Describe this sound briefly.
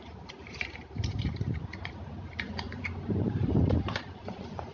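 Small packaged items and plastic objects handled by hand, making scattered clicks and crinkles.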